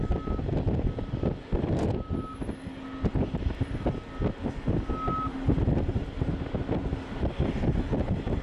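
A vehicle's reversing alarm beeping steadily on one high tone, a little under two beeps a second, stopping about five and a half seconds in. Underneath is the loud low rumble of a taxiing Boeing 787-8's jet engines.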